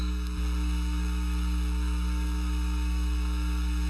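Steady electrical mains hum with a buzz of many overtones on the recording's audio track, and a slight click about half a second in.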